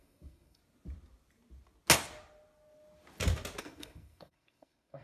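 Soft footsteps on carpeted stairs, about one every half second. Then a sharp, loud crack with a brief ringing after it, followed a second later by a rapid flurry of thumps and knocks as a body hits the stairs.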